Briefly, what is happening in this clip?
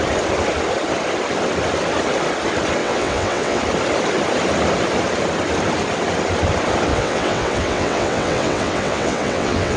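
Steady heavy rain pouring down, an even, unbroken hiss of water.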